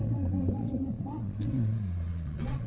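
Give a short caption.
Engine of a compact 4x4 on oversized mud tyres revving up and dropping back again and again as it is driven slowly over steep dirt mounds on an off-road course.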